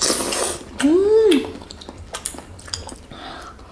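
People eating juicy canned mango: a short wet slurping bite, then a rising-and-falling hummed 'mmm' of enjoyment about a second in, followed by quieter chewing with a few faint utensil clicks.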